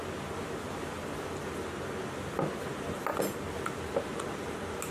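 Metal clinks and knocks as a small diesel engine's cast cylinder head is set down on a workbench and a valve is fitted into it: about six sharp taps between two and five seconds in, over a steady background hiss.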